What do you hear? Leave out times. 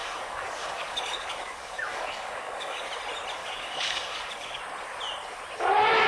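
African elephant trumpeting.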